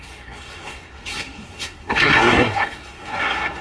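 A few light knocks and rustles, then a drawn-out pitched vocal call about two seconds in, and a softer one about a second later.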